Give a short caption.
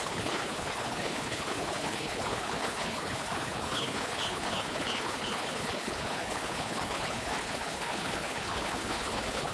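Stream water flowing steadily, a constant rushing hiss of current.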